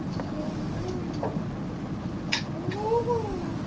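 A cat meowing faintly: a short call about a second in, then one longer meow that rises and falls in pitch near the end. A single sharp click, the loudest sound, comes just before the longer meow.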